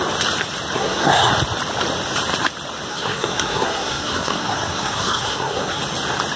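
Heavy tropical-storm rain falling steadily on woods and a flooded path, with splashing steps through shallow floodwater and a louder splash about a second in.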